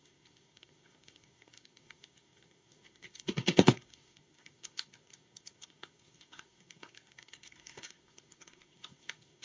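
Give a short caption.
Screwdriver working on the plastic shell of a Bloody T6 gaming mouse: scattered small clicks, taps and scrapes as screws are turned and the plastic trim pieces are prised off.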